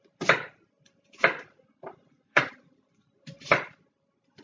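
Kitchen knife chopping an apple on a cutting board: about five sharp strokes, roughly one a second.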